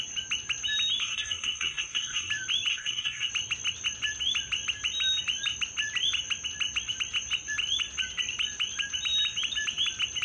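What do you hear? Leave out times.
Night chorus of many coquí frogs, their two-note "co-quí" calls overlapping densely and repeating without a break, over a steady high-pitched tone.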